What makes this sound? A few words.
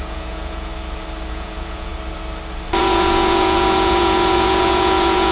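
computer fan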